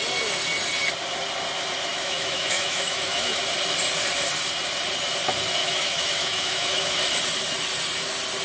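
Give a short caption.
Sawmill's vertical band saw running and ripping rain tree wood into planks.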